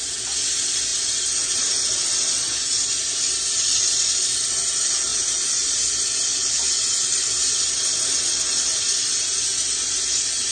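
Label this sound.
gas torch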